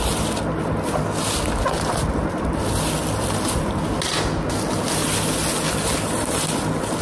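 Thin plastic carrier bags rustling as they are pulled off a takeaway food box, with one sharp crackle about four seconds in, over a steady low hum.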